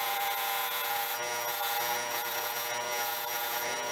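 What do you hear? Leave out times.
Electric motor spinning a wire wheel while metal letterpress quoin parts are held against it to scrub off rust: a steady motor hum under constant scratchy brushing, with occasional ticks.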